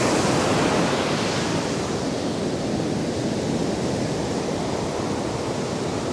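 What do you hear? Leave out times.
Atlantic Ocean surf: waves breaking and washing up the sand. Four waves swell and crash as rushes over a steady wash of churning water.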